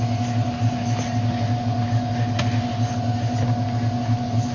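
A steady low hum from a running kitchen appliance, with the soft scraping and squishing of hands mixing flour dough in a plastic bowl, and a single sharp click about halfway through.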